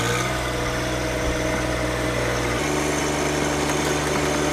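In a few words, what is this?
tractor engine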